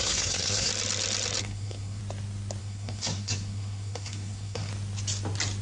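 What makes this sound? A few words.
sewing machine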